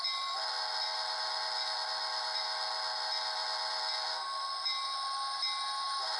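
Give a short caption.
Sound decoder of an HO-scale Metra MP36 model diesel locomotive playing its horn through the model's small speaker.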